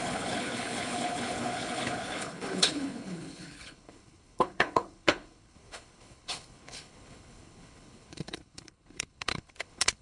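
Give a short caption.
A drill press with a counterbore bit runs steadily.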